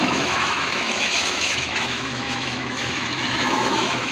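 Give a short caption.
Water gushing steadily from an open pressurised water line into a muddy dug hole.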